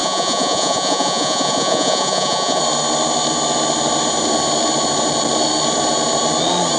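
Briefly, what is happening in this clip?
Multirotor drone's motors and propellers whirring steadily with a high-pitched whine, heard close up from the camera it carries.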